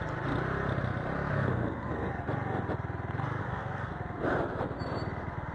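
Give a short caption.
Honda Fan 125 motorcycle's single-cylinder four-stroke engine running at low speed as the bike slows and pulls in to stop.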